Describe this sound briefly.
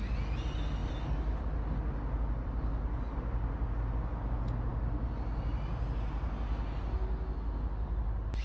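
Brushless electric motor of a 1/10-scale Tamiya RC car whining, its pitch rising and falling again and again as the throttle is worked, over a steady low rumble.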